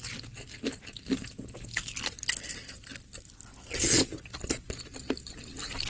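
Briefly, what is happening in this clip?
Close-miked eating sounds: chewing of spicy seblak with snow fungus, full of small crackles and clicks, with a wooden spoon scraping a glass baking dish.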